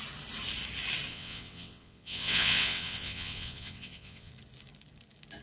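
Back of a steel ladle spreading thick chilla batter in circles on a nonstick tawa, scraping and swishing through the batter in swells. The loudest stroke comes suddenly about two seconds in, and the sound then fades away.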